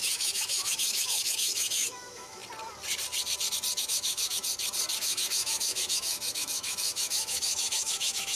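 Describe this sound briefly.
Rusty yanagiba sashimi-knife blade being ground on a coarse whetstone in rapid, even back-and-forth strokes: a wet, gritty scraping, in four bouts broken by short pauses, as deep rust is worked off the steel.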